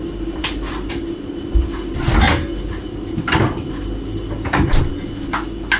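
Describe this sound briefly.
Several scattered knocks and clinks of kitchen things being handled.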